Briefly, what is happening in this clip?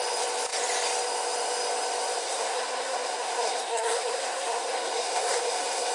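Oxy-fuel gas cutting torch running steadily as it cuts a circle out of a steel wheel centre, guided by a homemade circle cutter: a steady hiss, with a couple of light clicks.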